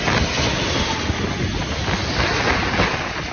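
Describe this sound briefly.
Jet noise from an Airbus A380's four engines as it passes low overhead on approach: a steady, dense rush. Crosswind gusts buffet and crackle on the microphone throughout.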